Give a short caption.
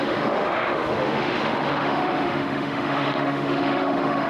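Supermarine Spitfire PR XI's Rolls-Royce Merlin V12 engine running as the aircraft flies past on approach.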